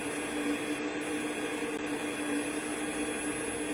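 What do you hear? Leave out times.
Small electric motor of a 1/14-scale RC tow truck whining steadily.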